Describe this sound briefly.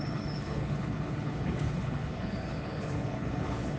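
MTR M-Train electric multiple unit rumbling as it slows to a stop in an underground station.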